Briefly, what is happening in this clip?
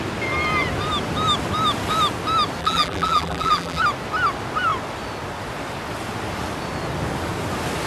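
Ocean surf and wind on a rocky coast.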